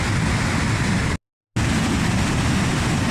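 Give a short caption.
Waterfall cascading over rocky steps: a loud, steady rush of falling water.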